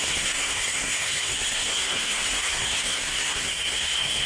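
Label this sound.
impact wrench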